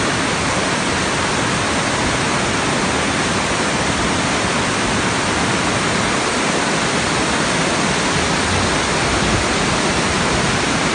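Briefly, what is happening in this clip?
Steady rush of Gibbon Falls.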